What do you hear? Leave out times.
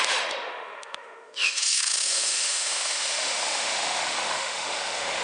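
Rushing hiss of small handmade titanium butterfly fireworks burning.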